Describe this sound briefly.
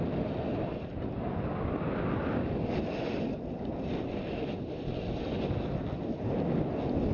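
Wind buffeting the camera microphone during a fast run down a snow slope, a loud, wavering rush with the scrape of snow beneath the rider mixed in.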